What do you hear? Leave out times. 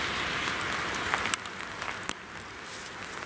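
Rain falling in a steady hiss, with scattered drops ticking close by.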